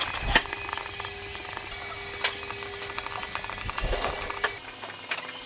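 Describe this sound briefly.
Small steel screws clicking and a hand screwdriver turning them into aluminium blocks through an acrylic plate, with scattered handling clicks.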